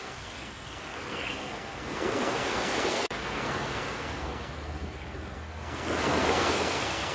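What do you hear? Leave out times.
Small sea waves breaking and washing up a beach.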